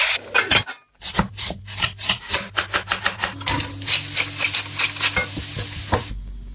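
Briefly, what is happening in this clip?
A knife crunching through a toasted tortilla wrap.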